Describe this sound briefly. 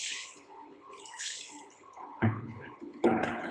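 Water thrown from a small plastic pail splashing against a car's side panel and wheel and onto the concrete floor, in several short splashes.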